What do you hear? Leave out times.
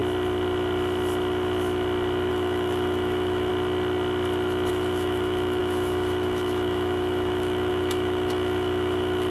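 Steady electrical mains hum with several fixed tones, and faint scattered clicks and ticks as the plastic packaging of a CD box set is handled.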